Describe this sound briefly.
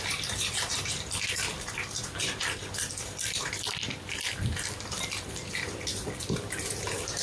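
Maltese dog chewing fresh cilantro stems: many faint, quick wet clicks and crunches.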